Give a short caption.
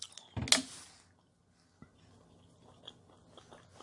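A person eating a large meat sandwich: chewing and handling its crinkly paper wrapper.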